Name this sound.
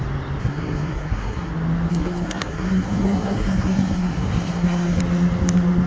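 motor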